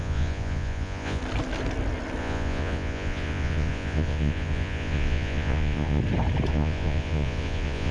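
Wind rushing over the microphone of a moving ride camera, a loud, steady low rumble with hiss and no clear engine note.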